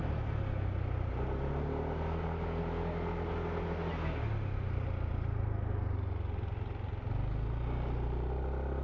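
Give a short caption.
Motorcycle engine running under way, heard from the bike itself. Its note shifts up and down several times with the throttle, over a steady rush of noise.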